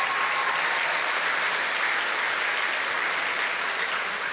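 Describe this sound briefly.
Audience applauding in an auditorium after a dance number ends.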